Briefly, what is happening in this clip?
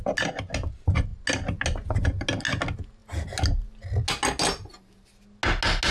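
A wrench clicks on the nut of a crankshaft puller tool as it draws the aluminium engine case halves together, with a hammer tapping on the case in between. The taps help the countershaft through its bearing, where it is a little tight. The sound comes in short runs of rapid clicks, with single knocks in between.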